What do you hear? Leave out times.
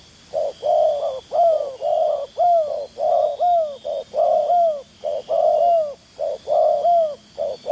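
Dove cooing.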